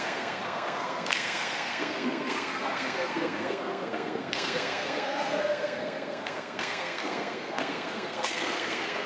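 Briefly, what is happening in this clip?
Inline hockey play: repeated sharp knocks and thuds of sticks and puck striking each other, the floor and the rink boards, scattered through the whole stretch, with voices in the background.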